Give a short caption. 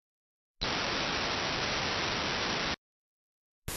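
Receiver static from an HDSDR software-defined radio's audio output: plain hiss with no station audio coming through.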